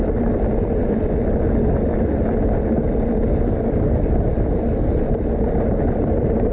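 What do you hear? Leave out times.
Mountain bike rolling fast down a dirt track, heard from a handlebar-mounted camera: a loud, steady rumble of tyres and bike rattle mixed with wind noise on the microphone.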